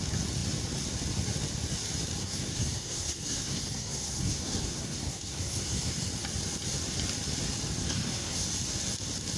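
Sliced onions and chopped garlic sizzling as they fry on a flat round pan, pushed around now and then with a spatula: a steady frying hiss with a low, steady rumble underneath.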